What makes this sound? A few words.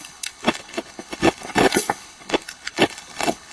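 stapler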